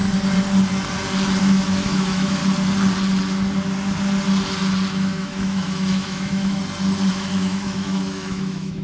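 A pack of Renault Clio Cup race cars passing at a steady pace, their engines making a loud, even drone over the rush of the cars going by. The sound cuts off abruptly near the end.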